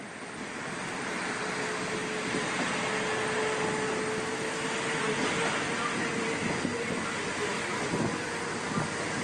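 Kazekko diesel railcar, a converted KiHa 48, running along the line, heard from on board: a steady rumble of wheels and air with a faint steady whine, a sharp knock near the start and a few rail-joint clacks later on.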